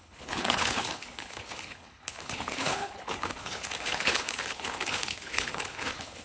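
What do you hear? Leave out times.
Tissue paper rustling and crinkling in irregular bursts as a Boston terrier digs his nose and paws into a gift bag.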